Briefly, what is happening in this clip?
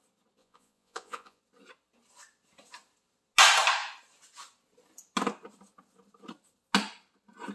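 Hand-tool work on a car's engine.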